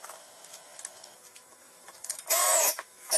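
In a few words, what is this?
cordless drill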